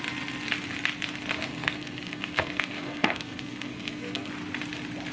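Halved Brussels sprouts sizzling in hot oil in a skillet, with frequent sharp crackling pops over a steady hiss. A steady low hum runs underneath.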